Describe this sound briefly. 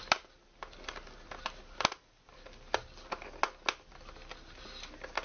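Small screwdriver turning a terminal screw on the plastic back of a fire alarm, with fingers handling the wire: irregular small clicks and ticks.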